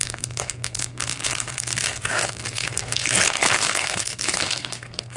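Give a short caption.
Plastic foil booster-pack wrapper crinkling and tearing as the pack is ripped open and the stack of cards pulled out.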